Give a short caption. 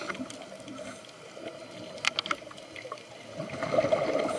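Scuba diver breathing through a regulator, heard underwater.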